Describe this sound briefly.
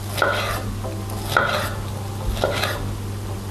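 A kitchen knife slicing through a peeled kiwi.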